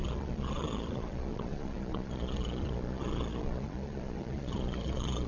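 Ginger tabby cat purring: a faint, steady low rumble, with a few soft clicks.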